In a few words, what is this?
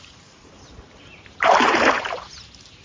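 water splash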